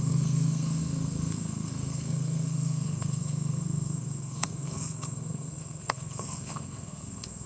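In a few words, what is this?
insect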